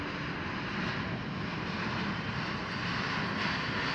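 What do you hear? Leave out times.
Jet aircraft flying low overhead.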